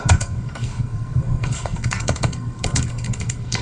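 Typing on a computer keyboard: a run of irregular key clicks, with a low steady hum beneath.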